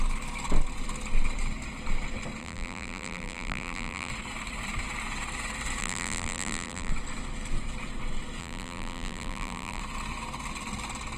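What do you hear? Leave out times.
Tomy Plarail Emily battery-powered toy train running on plastic track: its small motor and gears whir steadily with the wheels rattling.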